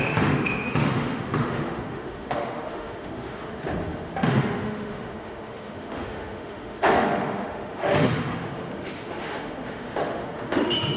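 Basketball thudding on a hardwood gym floor and players' footfalls, about ten separate impacts, each ringing on in the large hall. A few short high sneaker squeaks come near the start and again near the end.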